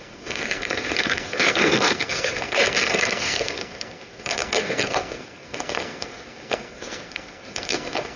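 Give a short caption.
Handling noise from a zippered hard-shell phone case: irregular scraping, rustling and sharp clicks of plastic and fabric as it is turned over and worked by hand.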